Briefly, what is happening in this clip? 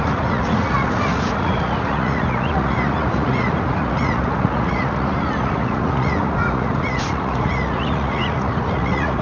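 Barnacle goose goslings peeping, many short high calls repeated over and over, over a steady background rumble picked up by the camera's built-in microphone.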